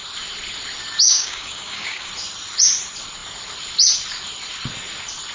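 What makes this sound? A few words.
bird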